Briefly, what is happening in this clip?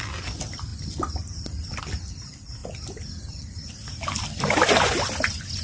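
Water sloshing as a bucket is hauled up from a well and emptied into a water can.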